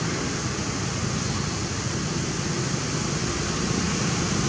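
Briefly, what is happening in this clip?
Steady outdoor background noise with a low hum.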